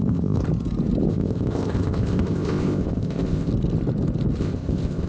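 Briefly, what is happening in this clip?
Wind buffeting the camera microphone while riding along on an electric unicycle, a steady low rumbling noise.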